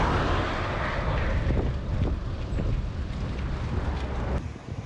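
Wind rushing over a handlebar-mounted camera's microphone on a moving bicycle, mixed with road noise from a car going past; the rumble drops away sharply about four and a half seconds in.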